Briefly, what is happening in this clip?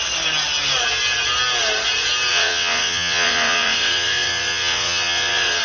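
An electric abrasive cut-off wheel grinding through a hardened steel rod, its motor tone sagging and recovering as pressure on the cut changes.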